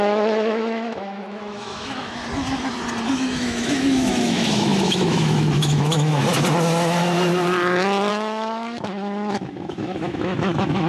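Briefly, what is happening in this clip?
Citroen C3 WRC rally car's 1.6-litre turbocharged four-cylinder engine revving hard, its note climbing and breaking at each quick gear change.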